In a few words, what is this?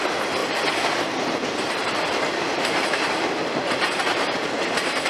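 freight train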